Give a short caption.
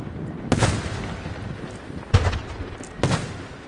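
Aerial firework shells bursting in a steady sequence.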